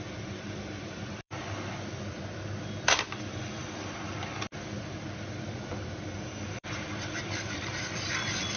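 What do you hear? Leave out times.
Steady low kitchen hum, like a burner or motor running. It drops out for an instant at several cuts.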